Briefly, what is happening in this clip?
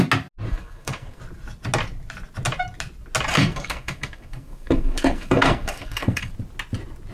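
Quick-Grip bar clamps reversed as spreaders, their trigger handles squeezed over and over with irregular clicks and knocks as they force a glued chair leg joint apart.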